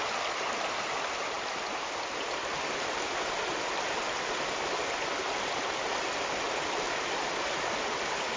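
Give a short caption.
Shallow river water running over rocks, a steady rushing.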